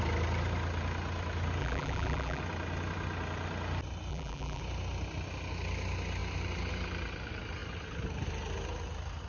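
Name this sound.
tractor engine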